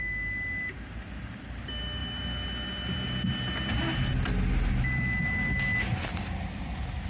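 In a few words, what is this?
car warning chime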